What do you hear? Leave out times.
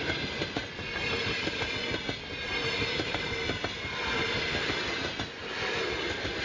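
Passenger coaches of a locomotive-hauled train rolling past close by at speed. The wheels clack over the rail joints in a steady repeating rhythm.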